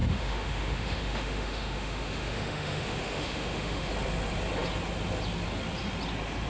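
Outdoor ambience: a steady low rumble, with short high falling chirps of small birds repeating about once a second.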